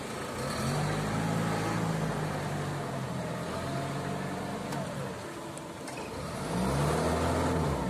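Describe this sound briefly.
Forklift engine running and revving up and down repeatedly as it manoeuvres.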